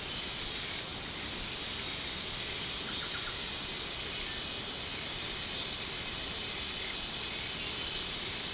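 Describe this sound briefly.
Steady high insect drone.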